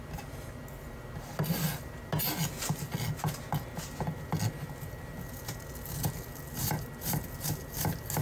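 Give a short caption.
Chef's knife chopping red onion and garlic on a wooden cutting board.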